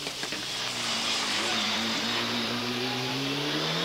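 Ford Escort RS Cosworth rally car's turbocharged four-cylinder engine accelerating, its pitch rising steadily from about a second in.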